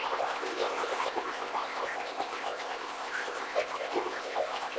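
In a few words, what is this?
running water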